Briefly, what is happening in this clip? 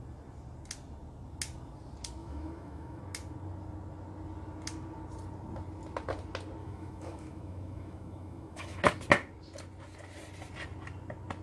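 Irregular plastic clicks, taps and knocks as the plastic shade of an IKEA TVÄRS table lamp is handled and clipped onto the lamp's plastic frame, a handful of them sharp and loud, over a faint steady hum.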